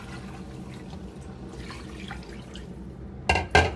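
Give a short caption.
Water being added to a cooking pot over a low steady hiss, with scattered clinks and knocks of pans and utensils.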